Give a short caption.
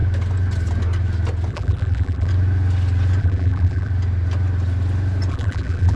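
Polaris side-by-side UTV engine running steadily under way, a strong low drone that barely changes pitch, with scattered clicks and rattles from the ride over rough ground.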